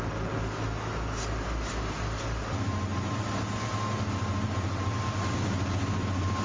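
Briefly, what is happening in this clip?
Motorboat engine running steadily under way.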